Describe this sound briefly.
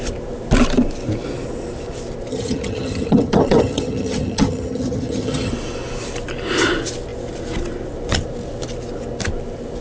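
Bowman Baseball card packs being torn open and the cards handled.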